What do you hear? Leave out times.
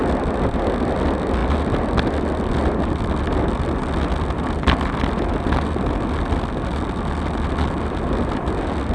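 Wind buffeting an action camera's microphone on a moving road bike, with steady tyre and road noise and a few sharp clicks.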